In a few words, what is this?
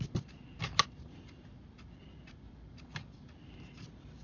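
coloured pencil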